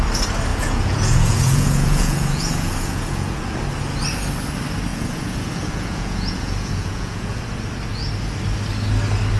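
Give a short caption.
Motor vehicle traffic.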